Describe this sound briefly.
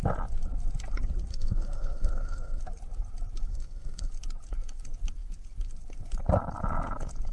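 Underwater sound picked up by a camera in its waterproof housing while moving along a reef: scattered crackling clicks over a steady low rumble.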